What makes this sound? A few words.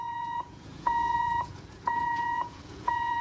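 level crossing buzzer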